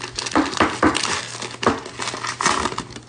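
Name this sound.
card pack wrapper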